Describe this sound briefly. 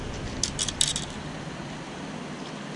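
Wind buffeting the microphone in gusts.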